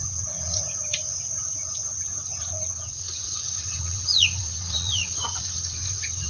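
Crickets chirring in one steady high-pitched drone, with a few short, falling bird chirps about four to five seconds in.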